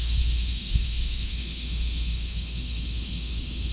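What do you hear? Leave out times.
Steady high-pitched chorus of summer insects.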